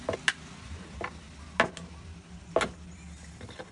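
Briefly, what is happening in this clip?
Hammer striking a metal piece and nails on an old wooden bed rail: about a dozen irregular sharp knocks.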